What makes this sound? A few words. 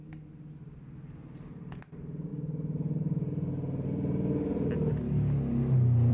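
vehicle engine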